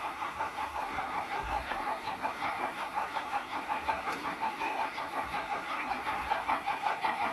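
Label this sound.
model locomotive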